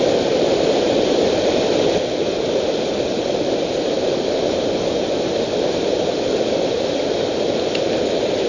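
Steady rush of river water pouring over a low-head dam spillway, a little louder for the first two seconds.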